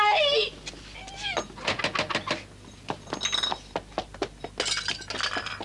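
A woman's loud cry, then a quick run of sharp knocks and clatters, with more sharp hits near the end.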